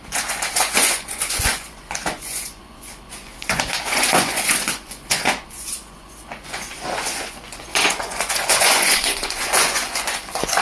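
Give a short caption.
Gift-wrapping paper rustling and crinkling in irregular bursts as small wrapped parcels are handled and unwrapped.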